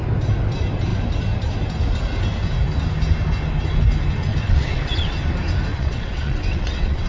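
NSW steam locomotive 3801, a C38 class 4-6-2 Pacific, running toward the listener at speed while still some way off: a steady low rumble of its exhaust and running gear.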